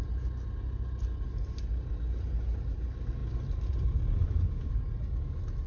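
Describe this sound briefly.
Steady low rumble of a car driving slowly, heard from inside the cabin: engine and road noise.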